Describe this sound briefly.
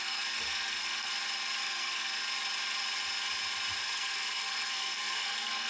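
Milling machine face-milling a metal contact surface: a face-mill cutter spinning and cutting at a steady pace, heard as an even high-pitched whine and hiss.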